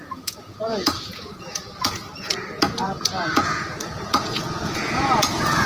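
A heavy chopping knife chopping raw chicken on a wooden tree-stump block. There are six sharp, loud chops, about one every three-quarters of a second, with lighter taps in between.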